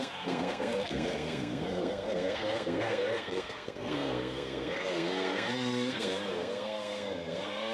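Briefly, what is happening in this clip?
Husqvarna TE300i's fuel-injected single-cylinder 300cc two-stroke engine revving up and down hard as the dirt bike is ridden off-road.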